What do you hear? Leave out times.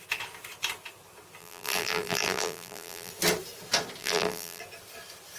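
Key working the side-panel lock of a Nexus Edge PC case and the panel being opened: a few faint clicks.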